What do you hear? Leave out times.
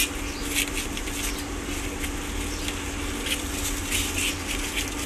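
Soft scratching, rustling and small clicks of kittens nursing and crawling about on cardboard, over a steady low hum.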